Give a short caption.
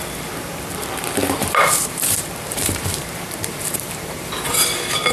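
Plastic cling wrap (Saran Wrap) crinkling and rustling as it is pulled from its box, folded around a block of pie dough, and peeled open again.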